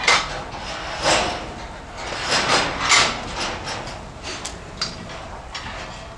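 Holstein dairy cows eating hay at a metal feed barrier: the hay rustles as they pull and chew at it, with scattered clicks and knocks. The loudest comes about three seconds in.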